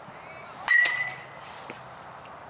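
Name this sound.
baseball bat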